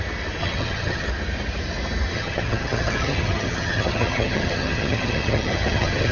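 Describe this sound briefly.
Empty covered grain hopper cars of a freight train rolling past.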